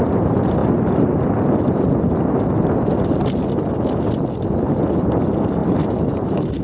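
Steady wind rush buffeting a Garmin VIRB action camera's microphone as a mountain bike rides along a dirt singletrack.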